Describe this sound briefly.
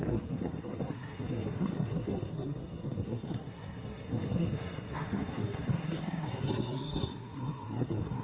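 Container freight train rolling across a railway bridge, its wagon wheels rumbling and clattering over the rails without a break.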